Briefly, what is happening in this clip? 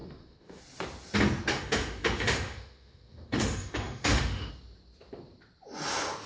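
Knocks and clanks of a loaded Olympic barbell and its plates as a weightlifter brings it down from overhead onto his shoulders and holds it in the front rack, with his feet on the platform.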